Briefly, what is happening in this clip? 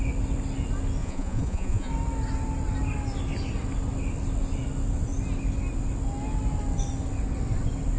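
Outdoor park ambience: a steady low rumble of distant city traffic and a constant high insect drone.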